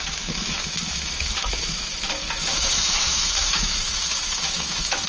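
Spiny lobster tails sizzling on a smoker's hot grill grate: a steady frying hiss that swells a little louder about two seconds in.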